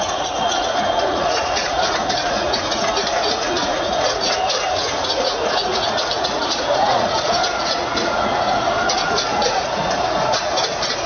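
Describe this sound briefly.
A large street crowd shouting and singing together in a steady, unbroken din, with many sharp clicks and clinks throughout.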